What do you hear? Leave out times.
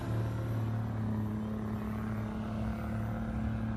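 Diesel engine of a pulling truck running hard under load as it drags the weighted pulling sled, a loud steady deep drone that keeps the same pitch.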